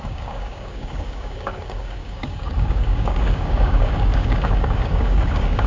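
Low road and wind rumble from a slowly moving car, with wind on the microphone; it grows louder a little under halfway through.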